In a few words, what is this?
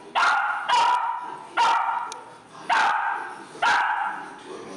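dog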